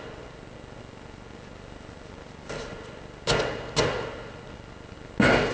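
Mostly quiet, with a few faint, short handling sounds of a vape coil head being screwed into the Kanger Subtank's metal base; the loudest, a brief click, comes about five and a half seconds in.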